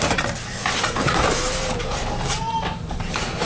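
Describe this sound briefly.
Cardboard packaging being handled and opened: a box sleeve sliding off and paperboard flaps folding back, with scattered small scrapes and taps.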